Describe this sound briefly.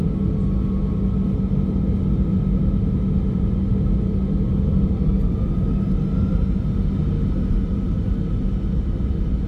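Airbus A320 cabin noise on the ground: a steady rumble of the twin jet engines and the airframe.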